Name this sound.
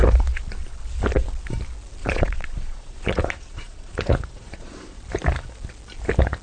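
drinking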